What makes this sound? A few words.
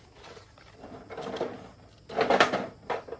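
knocks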